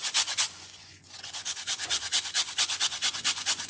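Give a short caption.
Fresh turmeric root grated on a handheld flat metal grater: a quick, even run of rasping strokes.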